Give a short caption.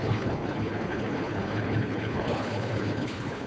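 Automatic sheet metal air duct production line running: a continuous loud machine din.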